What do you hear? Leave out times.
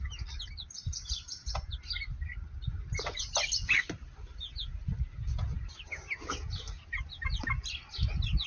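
A flock of chickens in a coop clucking and calling in short, scattered notes.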